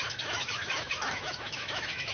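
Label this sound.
bird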